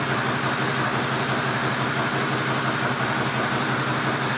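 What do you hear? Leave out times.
2006 Harley-Davidson V-Rod's liquid-cooled V-twin engine idling through Vance & Hines pipes, just after starting.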